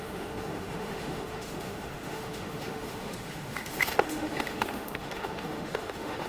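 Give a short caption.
Kymco Racing 150 scooter's single-cylinder four-stroke engine idling steadily and quietly.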